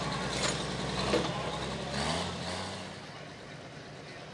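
A heavy diesel engine idling with a low, even beat. A little past two seconds in it rises in pitch and then fades away.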